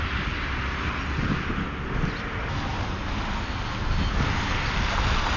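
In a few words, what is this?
motorhome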